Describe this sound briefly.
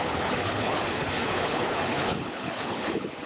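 Water slide runoff pouring from the ends of drop slides and splashing into a splash pool.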